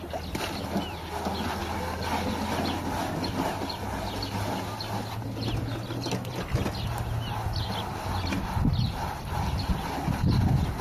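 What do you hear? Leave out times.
Wet plaster being spread and smoothed on a wall with a hand float: repeated short scraping strokes.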